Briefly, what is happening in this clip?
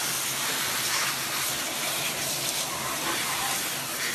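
Low-pressure water from a hose spray gun hissing as it rinses an engine bay, the spray spattering over the engine cover, hoses and wiring.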